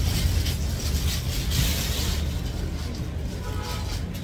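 Rustling of garments being handled, loudest in the first half and fading, over a steady low hum.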